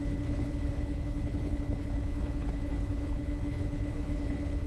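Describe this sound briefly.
Twin electric motors and propellers of a MyTwinDream RC plane, heard from its onboard camera in flight: a steady propeller hum over wind rush on the microphone.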